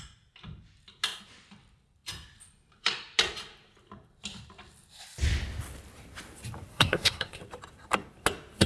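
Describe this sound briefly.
Metal clothesline arms and their plastic end caps being fitted into a metal wall bracket.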